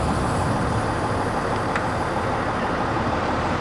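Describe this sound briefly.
Fire engine running steadily close by, a constant engine noise.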